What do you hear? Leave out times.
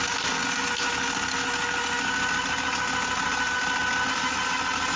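Small DC motor of a 'Small Duck' climbing-staircase toy running off a bench power supply, with a steady whine and the clatter of its plastic moving-stair mechanism.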